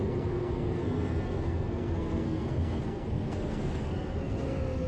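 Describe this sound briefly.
DAF DB250LF double-decker bus's diesel engine and drivetrain running while under way, heard inside the lower-deck cabin over steady road noise. Whines rise and fall in pitch as the bus speeds up and slows, with a few brief rattles.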